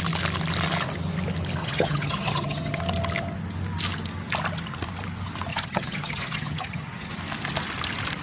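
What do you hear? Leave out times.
Soaked charcoal-clay lumps squeezed and crumbled by hand in a tub of water: continuous sloshing and trickling, with many small crackles as the pieces break apart.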